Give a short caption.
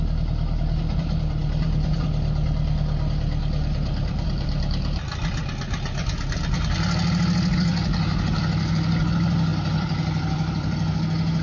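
Car engine running steadily at low speed.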